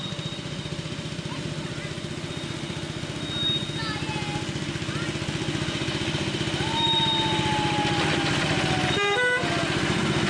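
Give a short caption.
Small engine of a ride-on miniature diesel-outline locomotive running steadily as it hauls a passenger train past.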